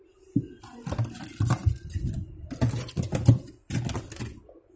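Crinkled aluminium foil over a refrigerator evaporator rustling and crackling under a hand, in three bursts, with a single sharp click near the end.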